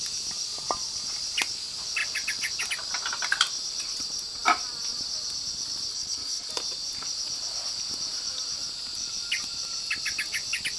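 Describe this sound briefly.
Steady, high-pitched chorus of insects, with scattered clicks and knocks throughout.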